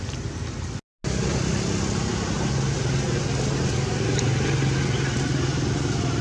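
Steady background hum of a motor vehicle engine running, with the sound cutting out briefly about a second in.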